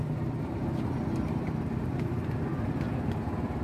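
Steady outdoor street noise of passing traffic, with a few faint clicks scattered through it.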